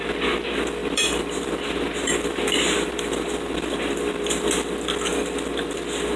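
Forks clinking and scraping on dinner plates, faint, with a sharper click about a second in.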